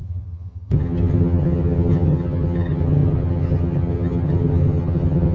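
After about a second of near silence, steady engine and road noise from inside the cabin of a 2004 Chevy Cavalier under way, its 2.2 L Ecotec four-cylinder running with a steady low hum. The engine has a random multiple-cylinder misfire fault (P0300, system too lean).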